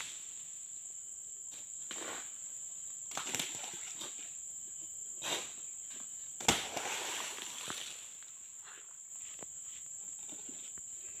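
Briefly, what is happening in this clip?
Insects droning steadily at a high pitch, with footsteps and rustling through undergrowth and a few sharp knocks.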